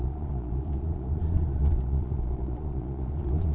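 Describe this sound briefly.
Car driving through town streets, heard from inside the cabin: a steady low engine and tyre rumble.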